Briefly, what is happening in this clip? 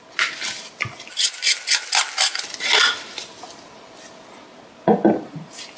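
Short gritty scraping strokes of an antique brass binocular's threaded tube being twisted and unscrewed, between soft knocks of the metal parts being handled and set down on a wooden table.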